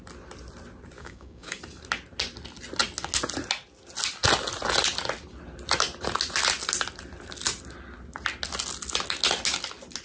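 A foil-and-plastic toy surprise packet crinkling in irregular crackly bursts as hands strain to pull it open; it is too tough to tear.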